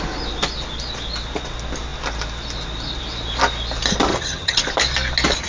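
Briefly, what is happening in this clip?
Kitchen handling sounds: a spoon and glass jars being handled, with scattered clinks and scrapes against glass and a steel bowl, and birds chirping now and then in the background.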